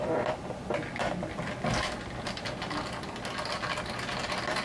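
Small screwdriver loosening the screw that holds a laptop's plastic RAM cover plate: a few faint clicks, a light rasping stretch, and a sharper click near the end.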